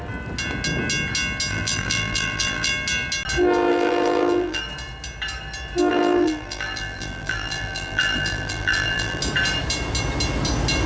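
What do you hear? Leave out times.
Railroad grade crossings in action.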